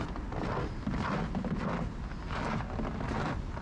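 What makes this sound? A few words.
footsteps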